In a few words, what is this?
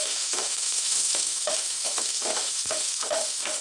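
frying pan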